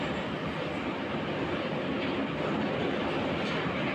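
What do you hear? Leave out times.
Interior noise of an 81-541.2 metro car running at speed: a loud, steady rumble of wheels on rails and running gear, with a few faint clicks from the wheels.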